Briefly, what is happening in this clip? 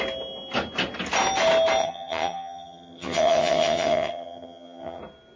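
Chime box of a 1973 Williams Travel Time pinball machine, fitted with Gottlieb chime bars, ringing as the game scores.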